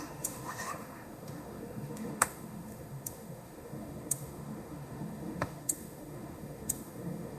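Small push button being clicked, about seven sharp clicks at irregular intervals, the loudest about two and a half seconds in. Each press fires a 555 one-shot clock pulse that steps the W65C02S CPU on by one cycle.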